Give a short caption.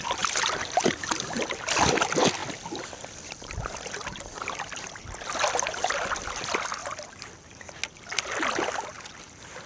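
Shallow lake water splashing and sloshing in irregular swells as a Jack Russell terrier wades and swims.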